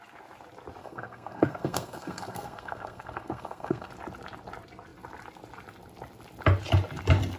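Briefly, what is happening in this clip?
A pot of chunky vegetable chilli soup bubbling at a simmer.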